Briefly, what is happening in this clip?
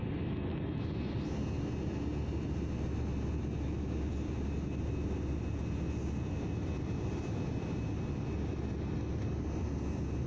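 Airliner cabin noise in flight: a steady low rumble of engine and air noise heard inside the cabin, with a faint steady high whine over it.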